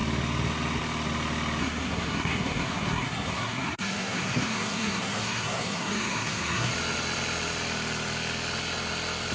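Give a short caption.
Milwaukee Fuel brushless jigsaw with a Diablo wood-cutting blade running steadily as it cuts through 3/4-inch MDF board.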